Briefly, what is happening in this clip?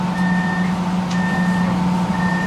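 Tram running with a steady electrical hum, with two short clunks.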